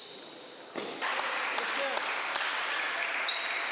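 Table tennis rally: a celluloid ball clicking sharply off the paddles and table, a few hits a second. From about a second in, a loud wash of crowd voices rises over it.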